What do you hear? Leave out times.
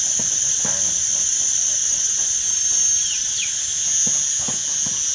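A steady high insect drone that does not change.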